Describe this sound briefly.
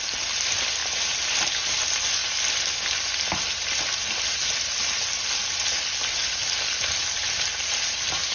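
Vegetables sizzling steadily in a hot nonstick skillet while a wooden spatula stirs and turns them.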